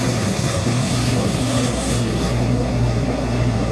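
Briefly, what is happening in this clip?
Steady machine hum of a tailor's pressing setup, while an industrial hose-fed steam iron is pushed over suit trousers.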